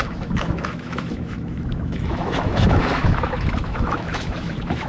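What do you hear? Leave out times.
Water splashing and slapping against a kayak's hull and paddle splashes as it moves across choppy water, with gusts of wind buffeting the microphone.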